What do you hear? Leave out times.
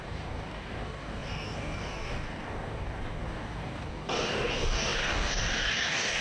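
Jet noise from the nEUROn unmanned combat aircraft's single Adour turbofan.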